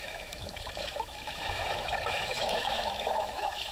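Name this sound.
underwater bubbles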